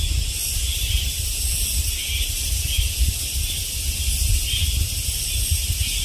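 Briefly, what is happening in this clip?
A chorus of summer insects making a steady, shrill, high buzz that pulses unevenly, over a low fluctuating rumble.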